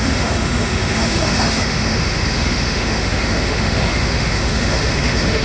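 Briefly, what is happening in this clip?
Steady low rumble of a large mobile crane's engine running during a heavy lift, with distant voices over it.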